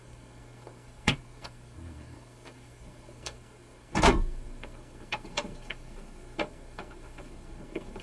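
A vintage record changer cycling over a steady low amplifier hum: a few sharp clicks, a loud clunk about four seconds in, then lighter mechanical clicks as the tone arm lifts and the record drops.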